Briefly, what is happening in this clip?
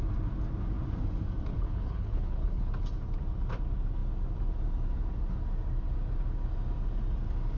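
Semi truck's diesel engine and road noise heard from inside the cab while the truck drives slowly: a steady low rumble.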